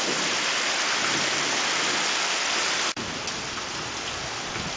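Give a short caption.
Heavy thunderstorm: steady rain hiss.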